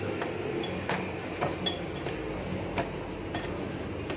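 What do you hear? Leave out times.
Electric hand mixer running steadily as its beaters whip chantilly powder, strawberry juice and milk, the beaters clicking irregularly against the glass bowl.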